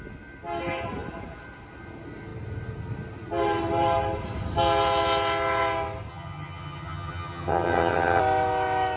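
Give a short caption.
Union Pacific diesel locomotive's multi-chime air horn sounding a varied series of blasts, some long and some short.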